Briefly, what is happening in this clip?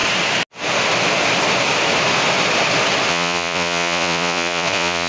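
Heavy rain falling steadily, a dense even hiss.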